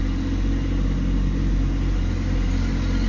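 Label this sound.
tractor engine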